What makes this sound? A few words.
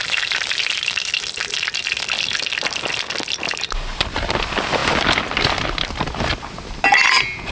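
frying meat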